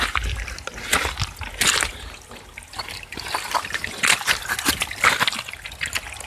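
Shallow stream trickling over rocks, with several sharp crunches and clicks of footsteps on wet stones and leaf litter.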